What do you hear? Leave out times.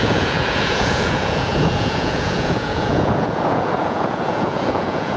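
Airbus A330 airliner's jet engines running at high thrust as it departs.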